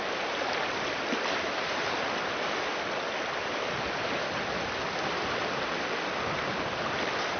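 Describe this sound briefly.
Steady wash of choppy lake water, with a few faint splashes from a grizzly bear diving and surfacing in it.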